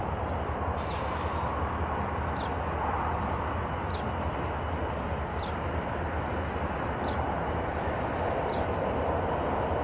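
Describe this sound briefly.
Distant diesel locomotives running as they move slowly through a rail yard: a steady low engine hum under a broad rumble.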